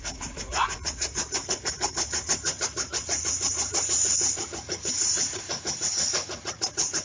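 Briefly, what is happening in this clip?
Tobacco shredding machine running.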